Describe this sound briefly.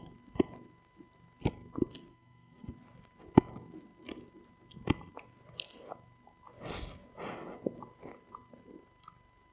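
A husky gnawing a rawhide-style chew bone.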